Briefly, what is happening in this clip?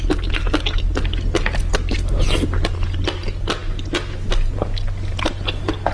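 Close-miked chewing of soy-marinated shrimp and chopped greens: many small wet crunches and mouth clicks, over a steady low electrical hum.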